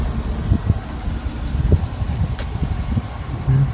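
Low, steady vehicle rumble with a faint hiss, broken by a few light knocks.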